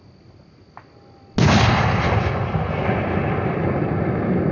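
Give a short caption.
Fireworks shells bursting.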